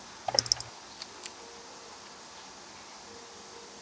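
A quick cluster of sharp metallic clicks about half a second in, then two fainter ticks, as a steel implant drill bit is lifted from and set against the slots of an Osstem implant surgical kit tray.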